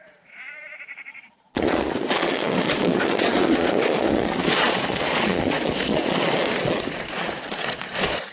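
A tent being opened and climbed out of. Faint quick ticking comes first, then loud rustling and crackling of the tent fabric for about seven seconds, which stops suddenly.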